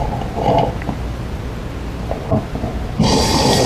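Bathroom faucet with its aerator removed turned on suddenly about three seconds in, water pouring in an open stream into the sink basin. The new faucet is being run to flush out debris left in its lines. A few faint clicks come before it.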